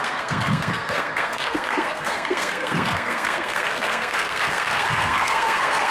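Audience applauding and laughing in response to a punchline: a steady spread of many hands clapping, with a few laughs mixed in.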